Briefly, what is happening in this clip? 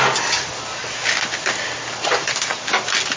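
Scattered metal clanks and knocks with a few longer scrapes, from hand work on a riding mower's Onan twin-cylinder engine as the unbolted engine is worked loose in its frame.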